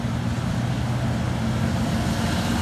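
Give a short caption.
Terex RH170 hydraulic front shovel working under load: a steady heavy diesel drone, its pitch holding, as it digs and swings. Late on, its bucket dumps rock into a Hitachi EH3500 haul truck's bed.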